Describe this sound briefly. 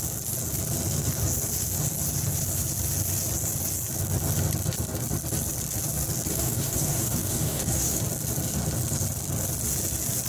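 Octopus-cut red wiener sausages sizzling in oil in a nonstick frying pan on a gas stove: a steady frying hiss, with a steady low hum underneath.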